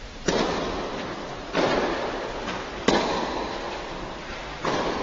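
Tennis ball struck by rackets in a rally on a clay court: four sharp hits about one and a half seconds apart, each ringing briefly in a large hall.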